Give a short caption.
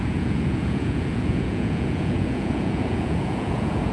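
Heavy typhoon surf breaking and washing up a gravel beach: a steady, deep rumble of churning water with no single crash standing out. Wind buffets the microphone.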